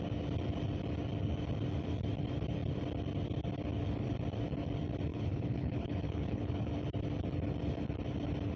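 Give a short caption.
Motorcycle riding at speed, heard from the rider's seat: dense rushing wind noise on the microphone over a steady engine hum.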